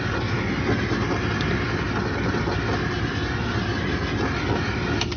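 Handheld gas torch burning with a steady hiss, cut off with a click just after five seconds in.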